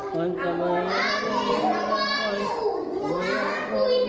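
A man reciting the Quran aloud in Arabic, chanting in long held notes that bend and glide in pitch.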